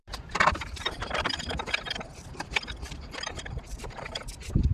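Wrench on the crankshaft pulley bolt turning a Nissan A14 engine over by hand: irregular clicks and scrapes of the tool, with a louder knock near the end. The crank is being brought round to top dead centre on cylinder one to set the ignition timing.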